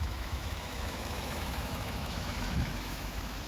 Soundscapes > Urban
A bus passing the recorder in a roundabout. The sound of the bus tires and the sound of the bus engine can be heard. Recorded on a Samsung Galaxy A54 5G. The recording was made during a windy and rainy afternoon in Tampere.
engine, bus, passing